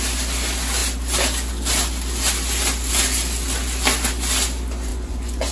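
Soft, scattered rustling and handling noises over a steady low hum: someone rummaging off-camera for an item.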